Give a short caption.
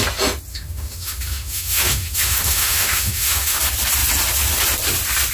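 Puppies moving about on dry straw bedding.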